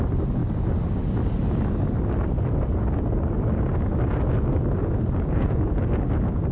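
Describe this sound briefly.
Wind buffeting the microphone and road rumble from a car driving along a paved mountain road, with many small clicks scattered through the steady noise.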